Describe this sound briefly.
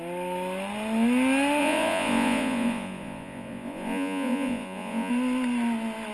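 Stunt motorcycle engine revving, heard close from a camera mounted on the bike.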